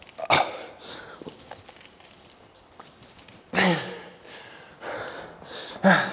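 A man's forceful exhales of effort while lifting a heavy weight. Three loud ones with a voiced groan dropping in pitch come about a half, three and a half and six seconds in, with shorter breaths between.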